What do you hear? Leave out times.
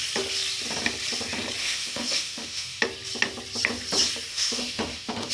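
Eggs sizzling in a large metal wok.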